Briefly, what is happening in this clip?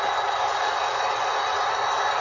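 Model diesel locomotives pulling a long train along a model railroad layout: a steady rattle and hum of motors and wheels on the track.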